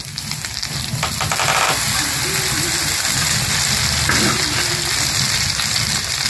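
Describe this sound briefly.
An egg omelette frying in ghee on a hot iron tawa, sizzling steadily.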